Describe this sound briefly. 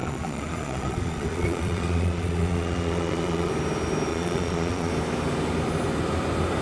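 Honda Step WGN e:HEV (i-MMD) hybrid drivetrain heard from the engine bay. The electric drive motor's whine rises as the van pulls away.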